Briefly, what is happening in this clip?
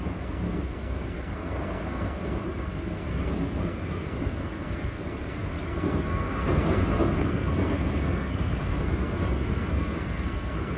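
Keikyu 1500 series electric train running at speed, heard inside the passenger car.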